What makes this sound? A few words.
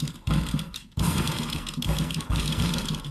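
sewing machine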